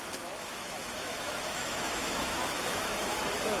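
Steady hiss of open-air ambience at a football pitch, with faint distant voices calling out, growing more distinct near the end.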